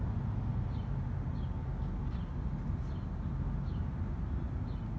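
A small bird chirping repeatedly outdoors, short falling chirps about once a second, over a steady low rumble of outdoor background noise.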